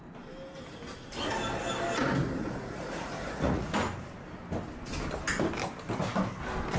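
A crane game's metal claw gripping and lifting a clear plastic prize box out of a pile of boxes. Over a steady mechanical whir, the plastic boxes clack and knock against each other in a run of sharp knocks, starting about two seconds in.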